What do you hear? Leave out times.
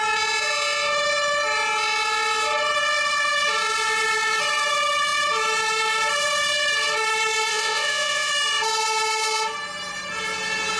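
Fire engines driving past.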